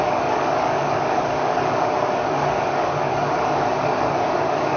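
A steady, unbroken mechanical drone with a low hum running through it, like a large fan or machine running in the shop.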